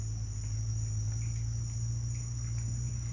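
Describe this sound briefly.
Steady high-pitched drone of a forest insect chorus, holding a few even pitches, over a low steady rumble.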